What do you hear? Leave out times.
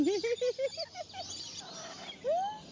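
A flock of lories and lorikeets calling: a dense chorus of high screeches and chirps.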